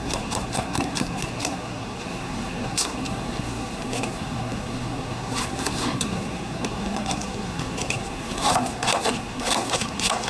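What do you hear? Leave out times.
A kitchen knife chopping on a plastic cutting board.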